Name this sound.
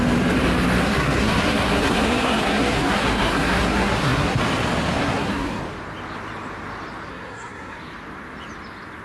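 crossing bell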